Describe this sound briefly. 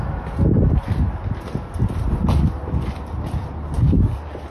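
Horse's hooves on a sand arena: soft, irregular low thuds.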